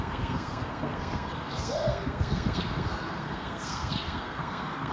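Outdoor ambience with a steady low rumble and birds chirping, short high chirps about once a second, plus one brief call about two seconds in.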